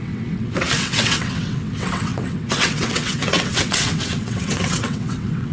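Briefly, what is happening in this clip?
Short, irregular scratchy strokes of a fine abrasive stick rubbed along the edge of a texturizing shear blade, with a few sharp clicks of metal.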